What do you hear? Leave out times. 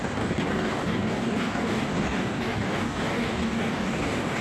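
Massive fireworks barrage at full intensity: firecrackers going off so fast that they merge into one steady, loud wall of noise with no break.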